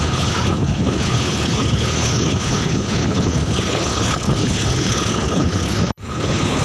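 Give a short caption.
Light cargo truck's engine and stock exhaust running at a steady road speed, heard from close behind.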